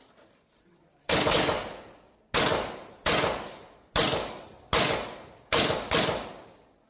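Pistol shots, about seven, fired at an uneven pace of roughly one a second, each with a long echo off the range's concrete walls.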